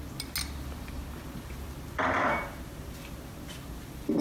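Dishes and a spoon being handled while baking ingredients are added to a ceramic mixing bowl of flour: a faint click, one louder short scrape-like clatter about halfway through, and a quick cluster of knocks near the end.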